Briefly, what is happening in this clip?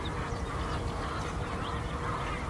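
A large flock of geese calling continuously, a dense chorus of overlapping honks, over a steady low background rumble of wind or water on the Wadden Sea shore.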